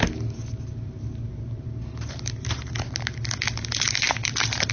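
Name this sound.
booster pack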